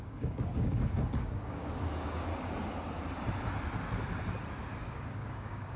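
Road vehicle noise swelling from about two seconds in and fading away, over a low rumble.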